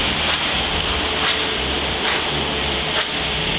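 Water splashing and churning as a Rottweiler paddles through a swimming pool, with sharper splashes about once a second.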